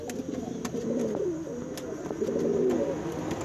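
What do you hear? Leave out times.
Brown male domestic pigeon cooing over and over, a near-continuous run of rising-and-falling coos: a cock pigeon calling to his hen.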